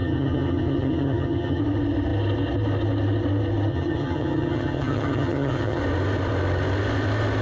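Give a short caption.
Dirt modified race car engine running at steady revs, heard loud from the in-car camera in the cockpit, its pitch holding level throughout.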